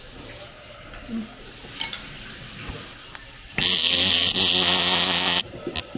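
A loud electric buzz lasting about two seconds, starting a little past the middle and cutting off abruptly.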